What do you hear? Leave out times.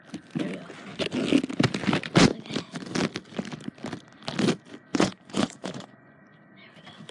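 Irregular scrapes, rustles and knocks, like a phone being handled with things rubbing against its microphone.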